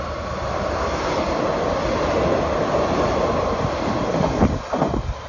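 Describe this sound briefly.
A red RBS (Regionalverkehr Bern-Solothurn) electric commuter train runs past close by, its wheels rumbling on the rails.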